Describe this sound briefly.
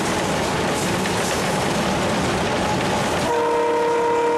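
Alco WDM3A diesel locomotive running at speed, heard from inside its cab, with steady engine and rail noise.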